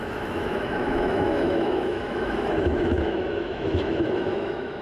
Sound effects > Vehicles
Tram approaching the recording device. Recorded during the winter in an urban environment. Recorded at Tampere, Hervanta. The recording was done using the Rode VideoMic.